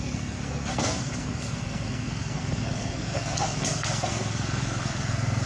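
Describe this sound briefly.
Steady low drone of an engine running.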